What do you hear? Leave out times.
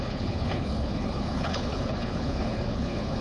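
JCB backhoe loader's diesel engine running steadily under load as it pushes soil, with a few sharp metallic clanks from the machine and bucket.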